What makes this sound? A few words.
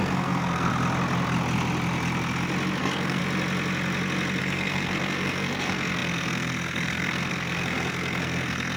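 backhoe loader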